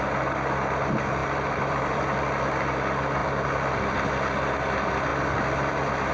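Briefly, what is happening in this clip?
Shibaura V52F tractor's 52-horsepower four-cylinder diesel engine running steadily under load while it tills a wet rice paddy, a constant even hum.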